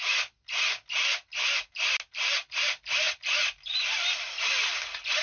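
A drill bit twisted back and forth by hand in the old rivet hole of a window-winder arm, reaming it out a little wider. It scrapes in rhythmic strokes about two and a half a second, then runs on as one continuous scrape for about the last two seconds before stopping abruptly.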